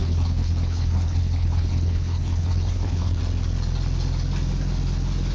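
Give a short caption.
The 1969 Chevrolet C10 pickup's engine starts and runs at a steady idle, heard from inside the cab.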